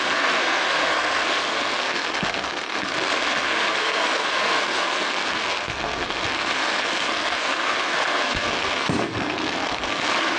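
Fireworks display: a steady, dense crackling hiss from shells rising on sparking tails, broken by a few sharp bangs. The loudest bang comes near the end.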